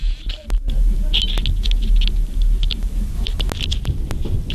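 Steady low rumble of a railway passenger coach running along the track, heard from inside the coach, with scattered light clicks and rattles. The rumble dips briefly at the start and picks up again about a second in.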